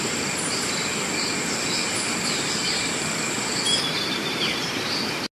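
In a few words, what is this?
insects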